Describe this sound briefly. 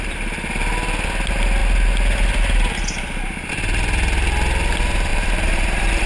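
Indoor racing go-karts running at speed, the motor's pitch rising and falling over and over as the kart brakes into corners and accelerates out of them, over a heavy low rumble of vibration and wind on the kart-mounted camera, with occasional small rattles.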